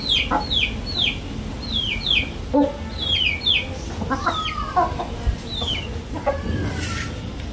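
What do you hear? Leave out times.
Chickens peeping.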